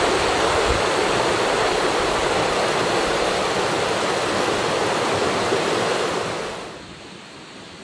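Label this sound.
river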